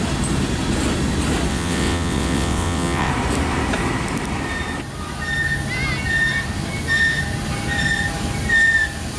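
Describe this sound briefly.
Freight train of flatcars rolling past close by: a steady rumble of wheels on rail with light regular clicking.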